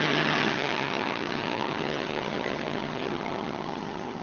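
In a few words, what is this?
vehicle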